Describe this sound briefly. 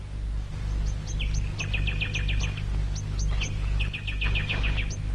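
Small birds chirping.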